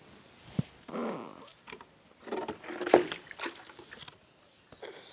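Cows moving in a cattle shed, with a sharp knock about a second in and a cluster of short animal noises and rustling around three seconds in.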